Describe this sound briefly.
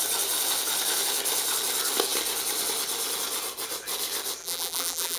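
Clockwork wind-up toy dog running with a steady whirring as its spring unwinds.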